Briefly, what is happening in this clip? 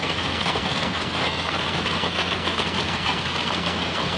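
Hydrodemolition robot's high-pressure water jet blasting concrete: a loud, steady rushing hiss over a constant low hum.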